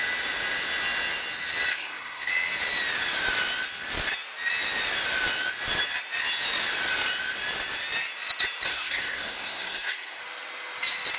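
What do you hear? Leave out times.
Handheld electric circular saw cutting through a vinyl sliding-door frame, its motor whining at a steady pitch under the blade noise.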